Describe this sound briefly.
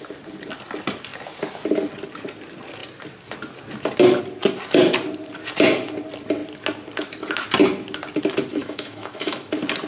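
German Pinscher puppies gnawing and crunching dried pig ears.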